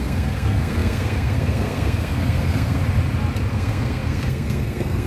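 Steady low rumble of road traffic passing, with no single vehicle standing out.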